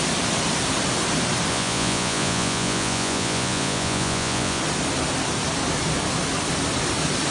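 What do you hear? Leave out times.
Dry Falls, a large waterfall, rushing steadily as a dense, unbroken wash of water noise, heard from close by on the walkway behind the falling curtain of water.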